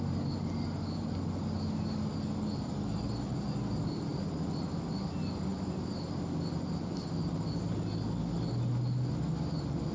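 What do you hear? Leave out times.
Outdoor ambience of late-summer insects: a steady high trill and a regular pulsing chirp of crickets.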